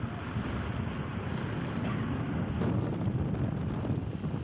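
Wind buffeting the microphone of a moving motorcycle: a steady loud rumble of wind and riding noise.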